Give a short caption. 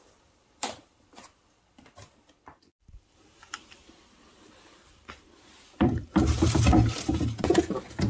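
A few faint taps and clicks.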